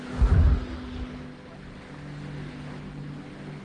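Naval surface drone's motor running steadily as the boat speeds across the water, a low even hum. A heavy low rumble comes through about half a second in and lasts under a second.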